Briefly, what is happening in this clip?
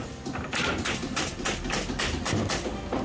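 Hammers driving nails into wooden roof sheathing boards laid over rafters.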